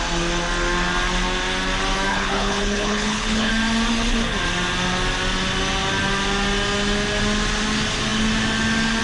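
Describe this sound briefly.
Suzuki Swift Sport race car's 1.6-litre four-cylinder engine pulling hard out of a corner.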